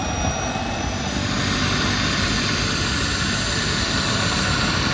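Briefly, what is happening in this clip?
Kingtech K45 model turboprop turbine on an RC Pilatus PC-6 Porter running.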